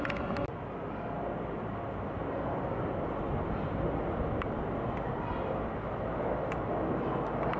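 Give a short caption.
Jet engines of narrow-body airliners climbing out overhead after takeoff: a steady broad roar.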